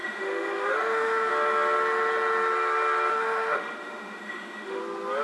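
Steam-train chime whistle blown in two long blasts of several notes at once. The first lasts about three seconds and slides up in pitch as it opens; the second starts about five seconds in.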